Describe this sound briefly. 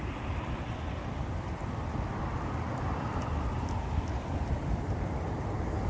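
Wind buffeting the microphone: a steady, rumbling rush of noise with fluttering gusts.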